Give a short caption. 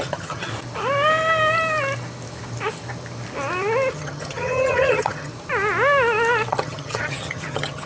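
Boxer dog whimpering.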